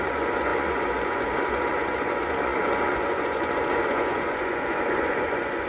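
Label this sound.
radio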